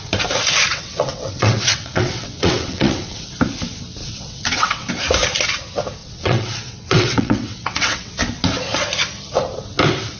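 A spatula scraping and knocking against a non-stick pan as thick mashed sweet potato halua is pressed and stirred. It is an irregular run of scrapes and taps, with a few louder knocks among them.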